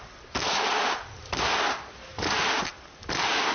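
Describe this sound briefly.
Stiff-bristled push broom sweeping across carpet and hard floor, heard up close at the broom head.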